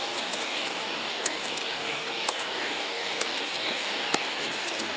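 Post hole digger's blades jabbing into the soil, with a sharp clink about once a second, five in all, over a steady background hiss.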